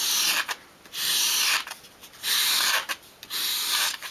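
A thin piece of wood swept across sandpaper laid flat on a work surface, four rasping strokes with short pauses between them, rounding off the wood's edge.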